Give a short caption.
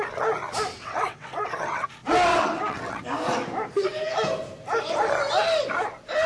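A dog barking and yelping over and over, the calls rising and falling in pitch.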